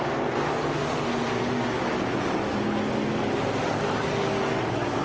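Several dirt-track race car engines running hard around the oval, their pitch rising and falling as the cars pass, over a loud, steady wash of noise.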